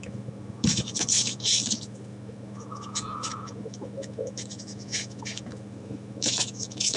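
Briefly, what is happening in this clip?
Folded printer-paper origami units rustling and scraping as they are pushed into place on a paper model, in three short bursts with small clicks between.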